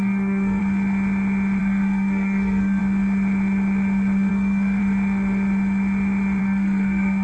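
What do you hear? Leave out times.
Electric brushless pusher motor and propeller of a Bixler v1.1 RC foam plane running at steady cruise throttle in flight, picked up by the onboard camera: a loud, unchanging drone at one pitch, with wind rushing over the airframe.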